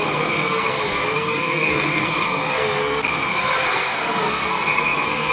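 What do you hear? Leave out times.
Vacuum cleaner running steadily on carpet.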